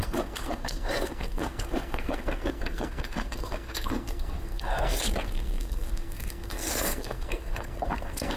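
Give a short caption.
Close-miked biting and chewing of braised meat on the bone: a dense run of small mouth clicks, with a few louder bites. A faint steady hum runs underneath.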